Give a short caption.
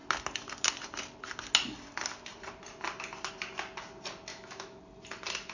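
Wooden pepper mill twisted back and forth by hand, grinding black peppercorns: a fast, irregular run of dry clicks and crunches, coming in bursts with a few short pauses.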